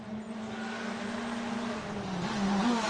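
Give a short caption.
Peugeot 207 S2000 rally car's naturally aspirated two-litre four-cylinder engine revving hard, its pitch climbing and dropping over and over through gear changes and lifts for the bends, with a few sharp cracks on the shifts.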